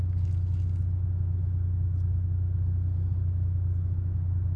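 Car engine idling steadily, heard from inside the cabin as a low, even hum. A few faint rustles of the paper towel wrapped around a sandwich come near the start and about two seconds in.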